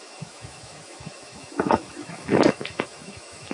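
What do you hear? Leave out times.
Dry leaf litter crackling and rustling in short, irregular bursts as a macaque mother and her infant shift about on it.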